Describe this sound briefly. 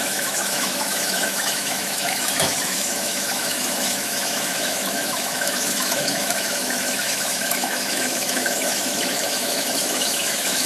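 Water steadily running and splashing down from an aquarium overflow into plastic-tub sump chambers.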